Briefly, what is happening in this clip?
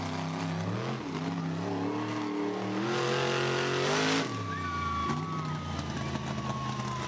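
Monster truck engine revving hard.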